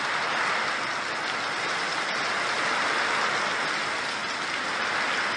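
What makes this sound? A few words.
rain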